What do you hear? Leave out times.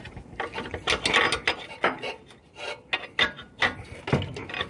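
Hand ratchet wrench clicking in short irregular runs as a fitting on a turbo coolant line is tightened, with odd clinks of the tool against metal.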